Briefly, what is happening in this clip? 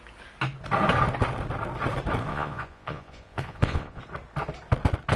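Rubber door seal and plastic sill trim being pulled and worked off a car's door opening.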